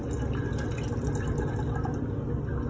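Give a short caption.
Cooled imperial stout wort trickling and dripping through a mesh strainer and plastic funnel into a one-gallon glass jug, with fine crackly drips over a steady low hum.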